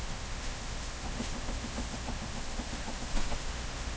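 Felt-tip marker writing on paper, squeaking in a quick run of short pips, about seven a second, for a couple of seconds in the middle.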